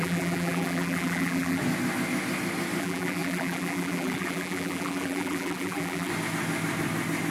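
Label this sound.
truck engine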